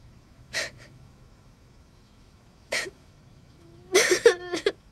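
A boy sniffling twice, then breaking into a short, wavering, whimpering sob about four seconds in.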